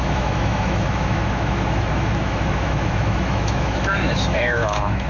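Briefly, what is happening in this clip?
John Deere 8335R tractor's six-cylinder diesel engine running steadily at a low, even purr, heard from inside the cab.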